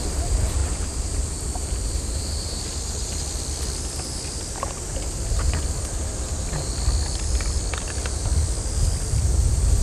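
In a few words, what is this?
insects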